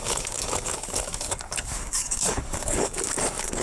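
Ruffles Flamin' Hot BBQ ridged potato chips being chewed, with the foil chip bag crinkling: irregular crackly crunches and rustles.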